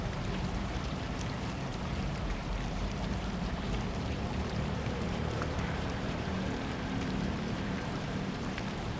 瑠公圳公園, Da'an District, Taipei City - Small fountains
Small fountains, in the Park, Traffic noise
Zoom H2n MS+XY